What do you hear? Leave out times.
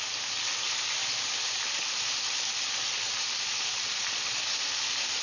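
Yogurt-marinated fish pieces deep-frying in hot ghee in a kadai: a steady, loud sizzle.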